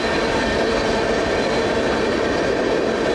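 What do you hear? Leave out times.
Freight train tank cars rolling past close by: a steady rumble and rattle of steel wheels on rail, with faint steady ringing tones running through it.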